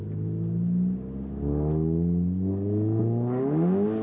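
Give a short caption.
Tuned VW MK7 GTI's turbocharged 2.0-litre four-cylinder, through a 3-inch turbo-back exhaust with a catless downpipe, heard from inside the cabin as the car accelerates. The revs climb and drop sharply several times as it pulls through the gears.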